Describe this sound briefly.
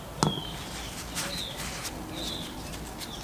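A hand screwdriver with a hex bit driving a screw into the metal plate over a diaphragm air compressor's diaphragm.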